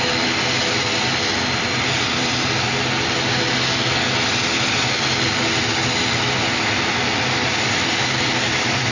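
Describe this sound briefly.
ATR 72 twin-turboprop airliner taxiing, both turboprop engines running steadily at low power. It is a constant hum of stacked propeller tones with a faint high whine and hiss above.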